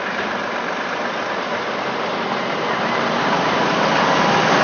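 Diesel Volvo tipper truck driving toward the microphone, its engine and tyre noise growing steadily louder until it passes close by at the end.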